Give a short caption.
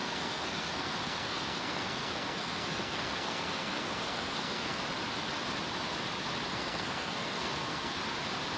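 Rushing water of a waterfall, a loud steady rush.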